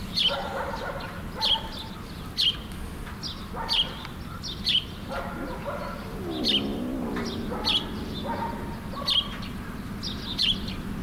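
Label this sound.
cat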